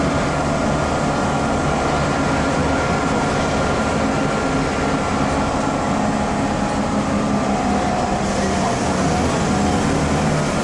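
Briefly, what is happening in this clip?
Inside a moving 2001 Scania L94UB city bus: its rear-mounted nine-litre diesel engine and drivetrain hum steadily under the cabin noise.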